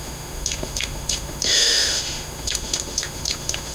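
Close mouth sounds of chewing a rose-hip-flavoured chocolate snack: soft scattered wet clicks and smacks, with a short soft hiss about two seconds in.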